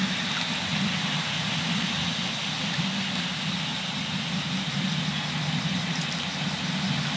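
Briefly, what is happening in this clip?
Steady ambience of shallow water lapping and trickling, with a low steady hum underneath and a few faint scattered clicks.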